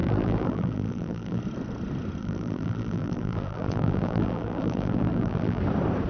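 Wind buffeting the microphone of a camera on a moving bicycle: a steady low rumbling rush of noise.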